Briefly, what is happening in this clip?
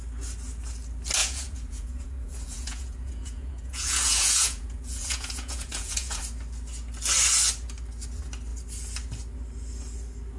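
A freshly sharpened kitchen knife test-slicing a sheet of newspaper held in the hand.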